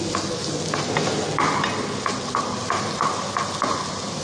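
Wooden spatula stirring diced vegetables in a small frying pan, knocking sharply against the pan a couple of times a second over a faint steady hiss.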